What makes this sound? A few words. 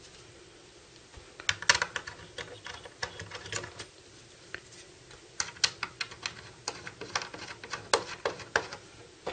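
screws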